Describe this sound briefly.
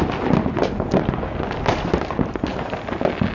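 Fireworks display: a dense, unbroken run of bangs and crackling from many shells bursting at once.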